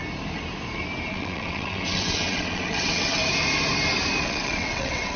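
Gillig low-floor city bus running as it pulls through a turn, with a thin high squeal over a low rumble. A rushing hiss comes in about one and a half seconds in and carries on.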